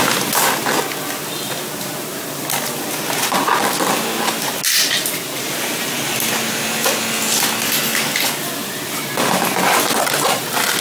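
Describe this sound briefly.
Handling noise of plastic dolls being moved about on a table: light knocks, clicks and rustles of doll dresses and hair.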